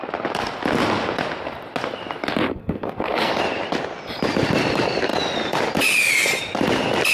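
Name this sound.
fireworks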